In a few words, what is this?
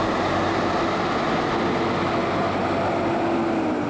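crossing bell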